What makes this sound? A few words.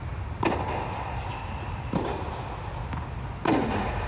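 tennis racket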